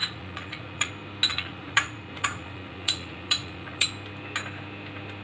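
Steel spoon clinking repeatedly against a small ceramic bowl as saffron-and-kevra water is scraped out into the pot, about two sharp ringing taps a second, stopping about four and a half seconds in. A steady low hum runs underneath.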